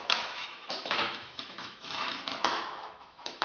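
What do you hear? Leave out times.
A fingerboard rolling over wooden ramps, its small wheels rumbling, with repeated sharp clicks and knocks as the board pops, hits obstacles and lands.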